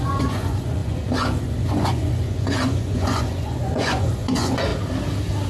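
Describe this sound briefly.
A metal spoon stirring a thick coconut-and-nut mixture through hot sugar syrup in a steel kadai.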